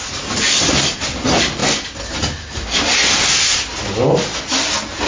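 Polystyrene foam packing blocks rubbing against the inside of a cardboard box as they are lifted out. There are several scraping rubs, the longest and loudest about three seconds in.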